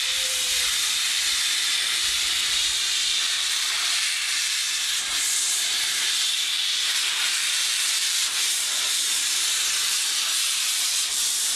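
Small saddle-tank steam locomotive moving off slowly with steam hissing from around its cylinders, a loud, steady hiss.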